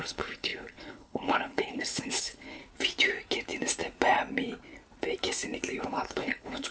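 Whispered speech in Turkish: a man talking softly close to the microphone, with sharp clicks between the words.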